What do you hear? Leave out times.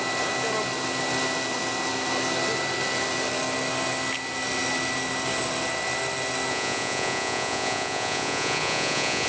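Air supply inflating truck-recovery air cushions: a steady machine hum with several held tones over rushing air.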